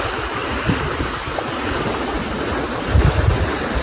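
Sea water washing alongside a small sailboat under way, with wind on the microphone and a few low wind buffets about three seconds in.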